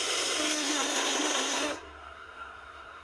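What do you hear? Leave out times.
Wood lathe starting up and running steadily at about 1400 RPM.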